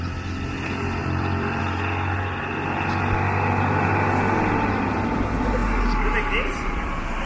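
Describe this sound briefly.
Road traffic going by on a street: vehicle engine and tyre noise that swells and fades several times as cars pass, over a steady low rumble.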